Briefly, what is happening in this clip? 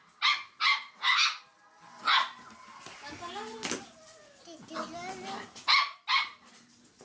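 Small dog barking repeatedly, short sharp barks in quick runs of two to four, with a young child's voice between them.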